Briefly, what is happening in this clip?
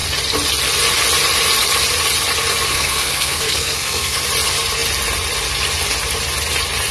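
Whole spices frying in hot ghee and oil with a faint sizzle.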